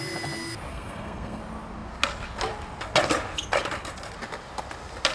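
Skateboard clacking and knocking on concrete steps: several sharp hits, the loudest about two and a half seconds in and near the end, over a low steady rumble.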